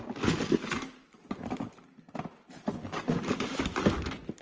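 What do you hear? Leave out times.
Parts being handled and moved about on a cluttered workbench: irregular knocks and clatter of hard pieces, mixed with rustling of cardboard and plastic packaging.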